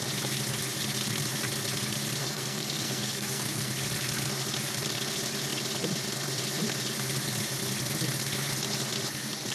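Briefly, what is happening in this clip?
Tap water running steadily into a sink while hands are washed.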